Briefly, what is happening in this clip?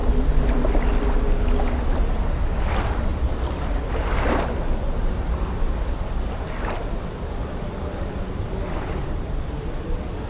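Shallow surf washing in and out over sand at the water's edge, a steady wash with occasional brief splashes. Wind rumbles on the microphone.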